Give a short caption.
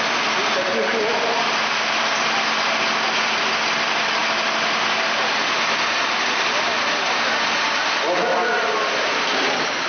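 Diesel engine of a Magirus aerial ladder fire truck running steadily while it powers the ladder and rescue basket up the side of a building. Voices are heard over it.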